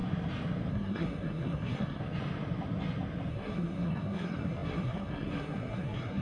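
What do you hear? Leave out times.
Circular buzz saw cutting through a birch log.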